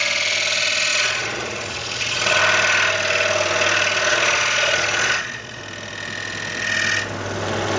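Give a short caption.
Scroll saw running with a precision-ground-tooth blade, cutting through a taped-up wooden table-leg blank.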